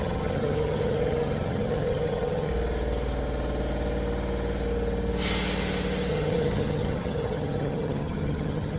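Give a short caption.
Chichibu Railway 7800 series electric train departing.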